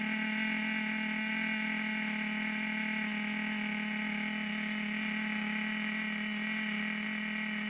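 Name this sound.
nitro engine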